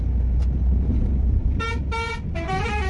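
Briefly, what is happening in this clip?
Volvo coach's horn sounding in short toots over the steady low rumble of the bus running.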